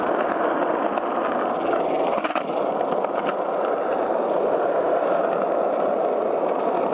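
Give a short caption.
Skateboard wheels rolling over rough asphalt.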